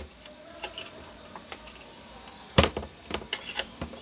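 Plastic clicks and knocks from the bottom casing of an induction cooker being handled and pried at along its edge: a few light clicks, one sharper knock about three seconds in, then a quick run of small clicks.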